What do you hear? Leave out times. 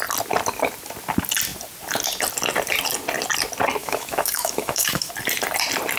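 Close-miked chewing and biting of Kororo jelly, juice-filled gummy candies, with many quick, irregular mouth clicks and crackles.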